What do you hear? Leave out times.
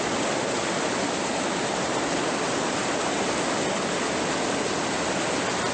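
River rapids: whitewater rushing over boulders and bedrock close by, a steady, loud rush of water.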